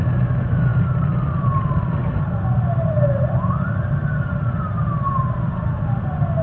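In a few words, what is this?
siren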